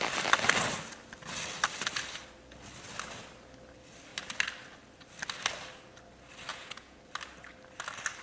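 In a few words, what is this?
skis on snow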